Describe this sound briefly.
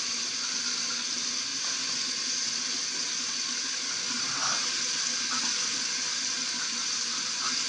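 Bathroom tap running steadily into the sink, an even hiss of flowing water.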